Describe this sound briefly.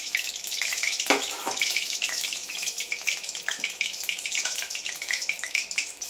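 Hilsa fish shallow-frying in hot oil in a kadai: a steady crackling sizzle with a few knocks of a metal spatula against the pan.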